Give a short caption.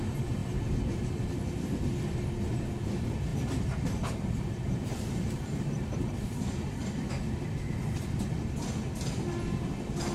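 Sapt Kranti Express passenger train running through a station at speed without stopping, heard from the side of a moving coach: a steady rumble of wheels on rail with clickety-clack over the rail joints.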